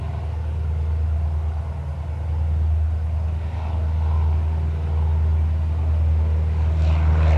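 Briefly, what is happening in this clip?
Cessna 172N Skyhawk's four-cylinder Lycoming engine and propeller.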